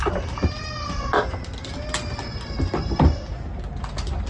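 A hammer knocking a 2x4 block into place between attic rafters: three sharp blows about a second apart. Under them runs a long, high squeal whose pitch wavers and glides.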